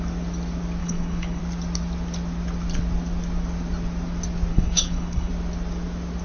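Black grapes being swished by hand in water in a steel bowl: faint splashes and light clicks of grapes knocking together and against the bowl, one sharper click about four and a half seconds in. A steady low hum runs underneath.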